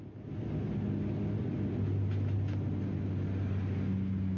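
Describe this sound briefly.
Steady engine and propeller drone of a regional turboprop airliner heard inside the cabin during the climb after takeoff, a low hum with a steady pitched tone over the rushing noise.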